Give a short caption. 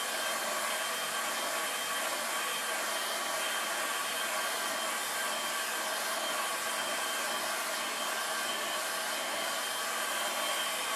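Handheld Vidal Sassoon hair dryer running steadily with a constant whine, blowing on a wet watercolour painting to dry it.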